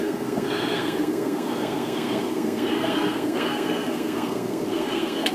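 Close breathing through the nose, a run of short whistly breaths about a second apart over a steady low hum, with one sharp click near the end.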